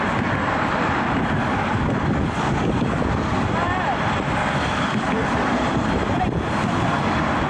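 Class 66 diesel-electric locomotive, its two-stroke V12 diesel engine running with a steady drone as it moves slowly along the track.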